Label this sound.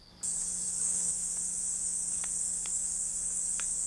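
cicadas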